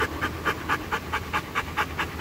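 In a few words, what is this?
dog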